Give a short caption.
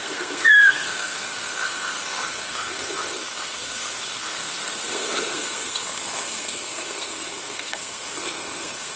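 Outdoor field ambience: a steady high-pitched whine.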